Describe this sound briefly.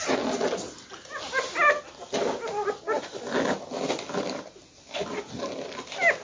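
Young Tibetan Terrier puppies squeaking and whimpering in quick, short, high calls that rise and fall in pitch.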